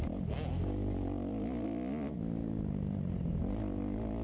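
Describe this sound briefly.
Motocross dirt bike engine revving hard while ridden around a dirt track, its pitch climbing and dropping again and again as the rider accelerates, shifts and backs off for corners.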